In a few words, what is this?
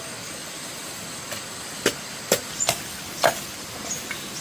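woodworking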